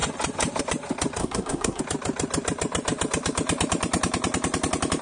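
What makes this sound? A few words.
diesel engine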